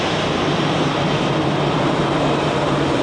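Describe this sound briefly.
Jet airliner engines running as aircraft taxi, a loud steady roar.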